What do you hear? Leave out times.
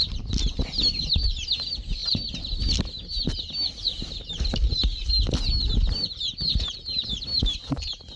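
A cardboard shipping box of day-old chicks (White Leghorn, New Hampshire Red and Delaware) peeping constantly: a dense chorus of short, high, falling cheeps.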